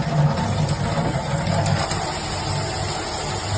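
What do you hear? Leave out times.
Tap water running steadily through a Philips faucet-mounted water filter and splashing into a stainless steel sink: a continuous rush with a low hum under it.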